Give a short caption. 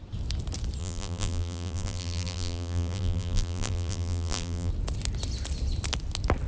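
Small charcoal fire crackling with scattered pops under an iron grate while it is fanned by hand, the air rumbling low.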